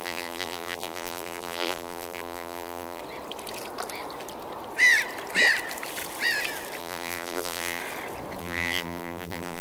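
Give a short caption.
Waterfowl calling: short separate calls scattered throughout.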